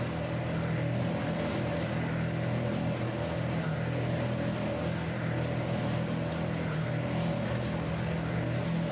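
Screw oil expeller running under load: a loud, steady mechanical drone with a higher tone over it, as the press squeezes seed and pushes out flakes of oil cake.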